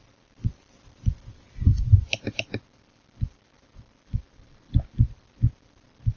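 Stylus tapping and knocking on a tablet screen during handwriting: a string of soft, low thumps at irregular intervals, with a brief cluster of sharper clicks about two seconds in.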